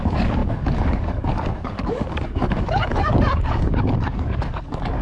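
Horses' hooves clopping on a steep trail climb, a steady run of short clicks and knocks.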